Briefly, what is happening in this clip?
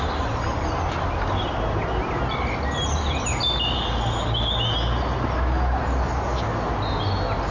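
Small birds chirping and singing off and on, high-pitched, over a low steady rumble, with faint splashing of mallard drakes scuffling in the water.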